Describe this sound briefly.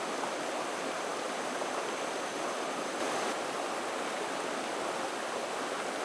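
Shallow rocky stream running steadily over and between stones in small riffles, an even rushing water sound that does not change.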